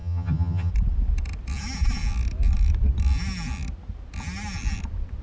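Fly reel's click-and-pawl ratchet buzzing in three runs of about a second each, with a few single clicks before them, as line runs through the reel while a hooked salmon is being played. A low rumble runs underneath.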